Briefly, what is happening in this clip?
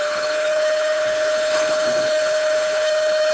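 A red Surform rasp shaving the scenery in about eight quick strokes.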